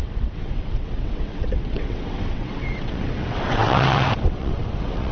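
Strong wind buffeting the microphone, a steady low rumble, with a brief louder hiss about three and a half seconds in that cuts off sharply.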